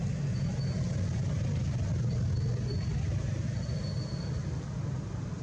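Steady low vehicle rumble with a continuous hiss, and a few faint, short high-pitched chirps.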